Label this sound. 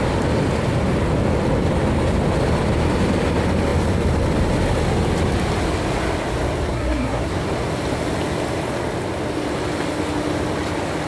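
ship engine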